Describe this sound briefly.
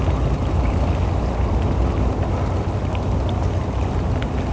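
Boat's outboard motor idling steadily with a low hum, under a faint hiss.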